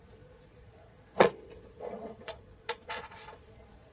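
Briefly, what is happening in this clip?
Metal parts of an angle-grinder stand handled and adjusted with cloth-gloved hands: scattered clicks and taps of metal on metal, and rubbing.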